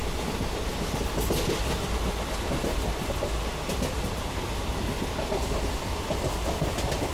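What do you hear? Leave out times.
Indian Railways ICF passenger coach running at speed: a loud, steady rumble with the clickety-clack of the wheels over rail joints, heard at the open coach doorway.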